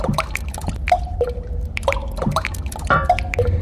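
Water drops falling and plinking at uneven intervals, some leaving a short ringing tone, over a steady low rumble: a composed dripping soundscape.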